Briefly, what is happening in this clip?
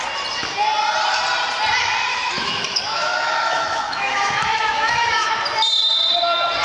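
High children's voices shouting and calling out almost without a break, echoing in a gymnasium, with a few sharp thuds of a dodgeball being caught, thrown or bouncing off the wooden floor.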